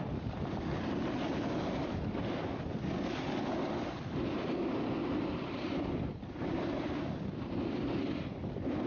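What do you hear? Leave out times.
Wind rushing over the microphone of a camera riding downhill on snow, mixed with the hiss and scrape of skis or a snowboard sliding on snow.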